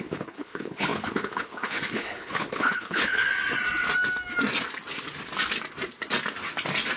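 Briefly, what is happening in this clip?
Footsteps crunching in wet, heavy packed snow, in quick irregular steps.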